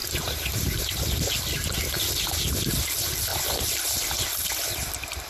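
Water spraying from a garden hose, hissing and spattering with many fine droplet ticks, as an alpaca drinks from the stream. The spray stops shortly before the end.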